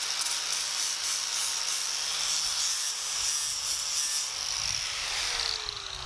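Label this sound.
angle grinder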